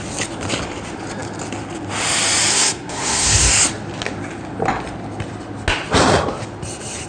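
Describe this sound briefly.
Sandpaper on a foam sanding block rubbed along the edge of an ash board to lightly ease the edge: a series of hand-sanding strokes of uneven length.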